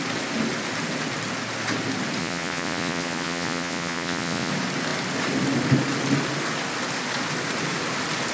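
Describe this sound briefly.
Steady rain falling, with rolls of thunder rumbling through it.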